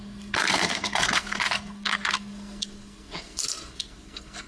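Small hard objects clattering and rattling in short bursts as someone rummages in a plastic multi-drawer parts organizer, the loudest clatter about a second in; a low steady hum runs underneath.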